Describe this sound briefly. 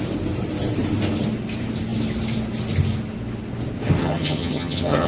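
Water running steadily, like a tap into a sink, over a low steady hum.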